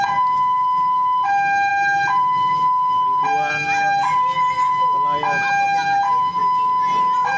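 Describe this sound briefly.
Two-tone hi-lo siren alternating steadily between two pitches throughout, with voices of a crowd walking along underneath.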